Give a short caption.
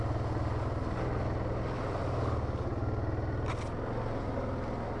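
2017 Yamaha Grizzly 700 ATV's single-cylinder engine running steadily as it is ridden along a trail, with a couple of faint clicks.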